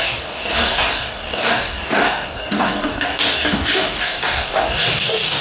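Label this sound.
water tap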